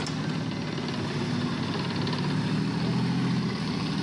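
Main battle tank's engine running steadily as the tank drives on its tracks, a low hum under a broad rush.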